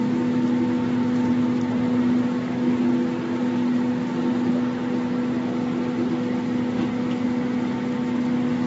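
Steady machine hum: a constant low tone with fainter higher overtones over a soft even hiss, unchanging throughout.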